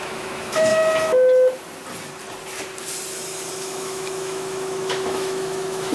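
An R62A subway car's two-tone door chime sounds once, a high note dropping to a lower one, warning that the doors are closing, over the car's steady hum. A short thump comes near the end.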